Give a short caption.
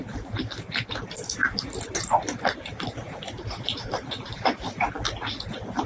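Close-miked chewing and biting of fried chicken wings.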